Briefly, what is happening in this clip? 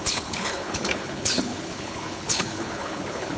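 Automatic tin filling and capping machine running.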